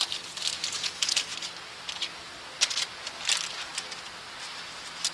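Parchment paper crinkling and rustling in irregular bursts as it is pressed down onto a smoker's wire rack, under a raw hamburger pizza crust.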